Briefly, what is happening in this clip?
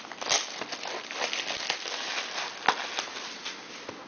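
Bowman baseball card box being handled and opened, with cardboard rustling and foil-wrapped card packs crinkling as they are lifted out. Irregular crackles and sharp clicks throughout.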